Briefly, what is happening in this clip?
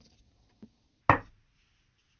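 Pencil writing on paper: a run of short, irregular scratching strokes.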